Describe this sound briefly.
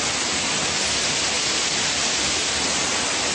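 Steady rush of water falling from a partly frozen waterfall, spraying down past icicles inside a cave.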